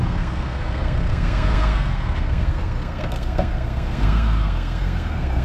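Engine of a 4x4 off-road vehicle running steadily on a trail.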